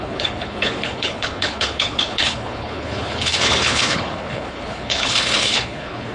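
Electric arc welding on a chair's steel tube frame: a quick run of about ten sharp snaps over two seconds, then two short bursts of arc crackle, each lasting under a second.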